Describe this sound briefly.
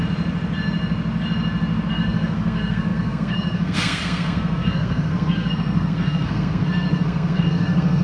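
A train running on the rails.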